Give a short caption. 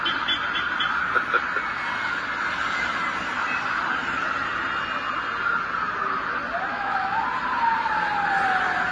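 City street traffic: a steady hum of cars.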